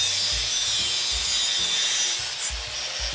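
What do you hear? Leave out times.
Angle grinder with a cutoff wheel cutting through a sheet-metal motorcycle rear fender, a steady grinding hiss that gets louder and softer in stretches as the wheel bites into the cut.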